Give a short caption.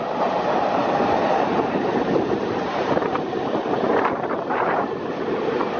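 Tatra T4-type two-car trams passing close on street track: steel wheels running on the rails.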